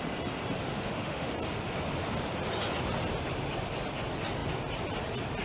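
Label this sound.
freight train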